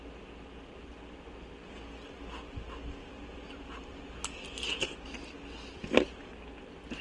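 Small eating sounds: a spoon clicking against a bowl and chewing, over a steady low room hum. There are a few soft clicks, then a cluster of them, and one short louder knock a second before the end.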